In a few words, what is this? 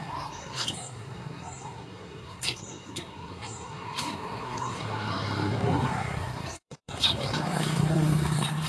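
vehicle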